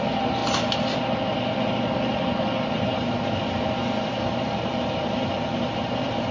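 A steady mechanical hum with a couple of faint clicks about half a second in. At the very end, a MIG welder strikes its arc with a loud, sudden crackle as a tack weld goes onto the sheet-metal fuel filler box.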